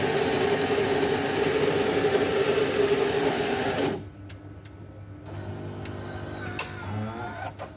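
Automatic bean-to-cup coffee machine grinding beans for about four seconds. After a short pause its pump starts a steady hum as it brews, with two sharp clicks along the way.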